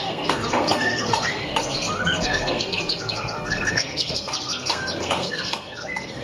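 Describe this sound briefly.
Several caged Javan bush larks (branjangan) singing at once: a dense, unbroken run of quick, high chirps, trills and short whistles, the phrases of different birds overlapping.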